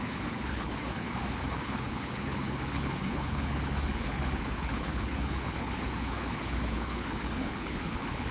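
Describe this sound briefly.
Small forest waterfall, water pouring over rocks in a steady, even rush.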